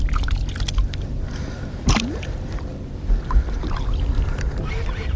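Fishing-boat background: a steady low rumble with faint water sounds against the hull, broken by a sharp knock about one and a half seconds in and a few lighter clicks.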